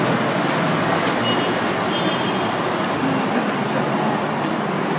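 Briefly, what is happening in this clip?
Steady city street noise: road traffic running along a wide avenue, an even wash of sound with no single vehicle standing out.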